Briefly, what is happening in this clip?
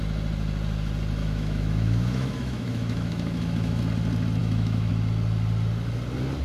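Vehicle engine running at a low idle.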